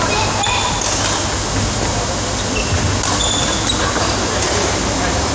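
Badminton rally: sharp cracks of rackets hitting the shuttlecock, the loudest about three seconds in, with short high squeaks of shoes on the wooden court floor over a steady low hum.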